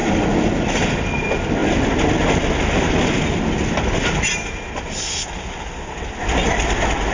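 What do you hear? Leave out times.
Alco RS32 diesel-electric locomotive moving slowly past, its diesel engine running with the wheels rolling over the track.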